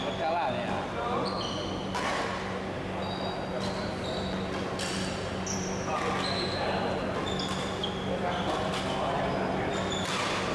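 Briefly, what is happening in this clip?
Badminton rally in a large hall.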